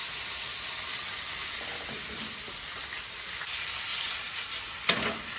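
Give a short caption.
Potatoes frying in hot oil.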